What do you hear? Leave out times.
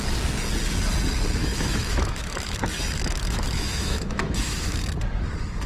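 Mountain bike riding fast down rough forest singletrack: a continuous rattle and clatter of the bike over dirt and roots, with many small clicks, over a low wind rumble on the camera microphone.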